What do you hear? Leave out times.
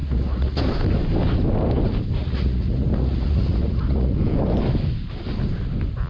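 Wind buffeting the microphone of a pole-held action camera while a snowboard rides through deep powder snow.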